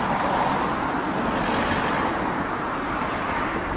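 Steady rushing roar with no separate bangs or impacts, cutting off abruptly near the end.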